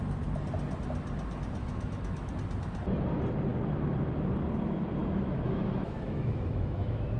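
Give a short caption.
A vintage tram running, heard from inside the car: a steady rumble and rattle with voices in the background.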